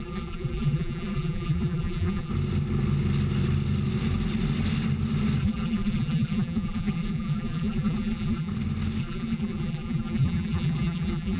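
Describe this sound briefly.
Motorcycle engine running steadily at highway cruising speed, heard from on the bike, with wind and road noise.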